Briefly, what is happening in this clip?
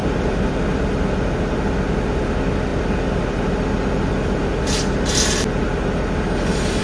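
Vehicle engine idling steadily with a constant low rumble, heard from inside the cab.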